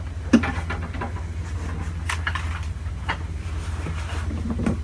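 Scattered light clicks and knocks of objects being handled and packed away, the sharpest about half a second in, over a steady low hum.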